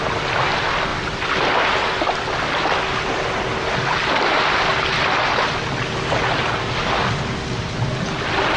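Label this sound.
ocean waves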